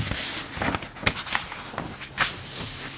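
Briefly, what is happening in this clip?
Paper pages of a 1940 Good Housekeeping magazine being turned, with several crisp crackles and rustles.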